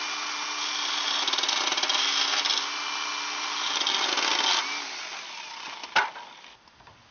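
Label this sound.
chainsaw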